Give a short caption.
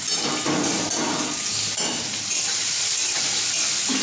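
Food frying in hot oil in a wok: a steady sizzle with scattered pops and a few short knocks.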